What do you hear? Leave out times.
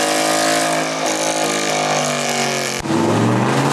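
2020 C8 Corvette's 6.2-litre V8 on a chassis dyno, running through straight pipes with no cats and no stock muffler.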